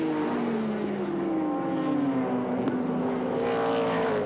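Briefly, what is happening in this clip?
V8 touring cars, a Chevrolet Camaro and a Holden Commodore, racing past at speed.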